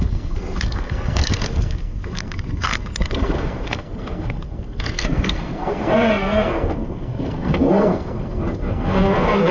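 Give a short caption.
Wind buffeting the microphone over a steady low rumble aboard a fishing boat at sea, with small clicks of line and tackle being handled.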